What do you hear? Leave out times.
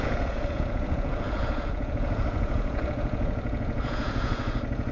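Single-cylinder engine of a 2009 Kawasaki KLR 650 motorcycle running under way at town speed.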